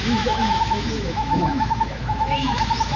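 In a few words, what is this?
bird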